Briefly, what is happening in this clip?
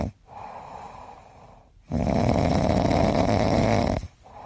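A sleeping cat snoring.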